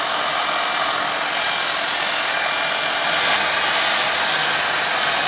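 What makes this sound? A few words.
heat gun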